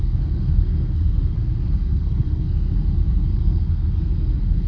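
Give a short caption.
Car engine running with a steady, unchanging low rumble, nearly all of it deep bass, used as a monotone white-noise background.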